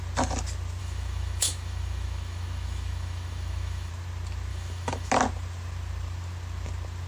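A cigarette lighter being used to light a cigarette: a sharp click about one and a half seconds in and a louder short burst of noise just before six seconds, over a steady low hum.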